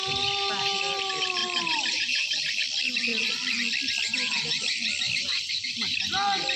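A drill leader's drawn-out shouted marching command: one long held call of about two seconds that drops in pitch at its end, then a second short shout near the end. A steady high insect buzz runs under it.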